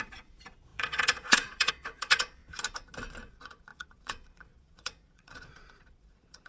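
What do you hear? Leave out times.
Steel hand wrench clinking and clicking against a carburetor mounting nut as it is worked onto the nut, in a few short runs of quick metallic clicks.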